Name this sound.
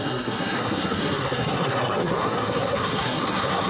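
engine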